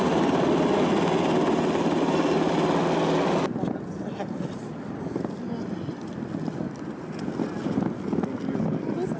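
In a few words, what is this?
helicopter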